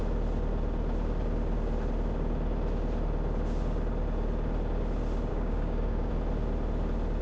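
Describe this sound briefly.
A vehicle engine runs steadily with a deep, even hum.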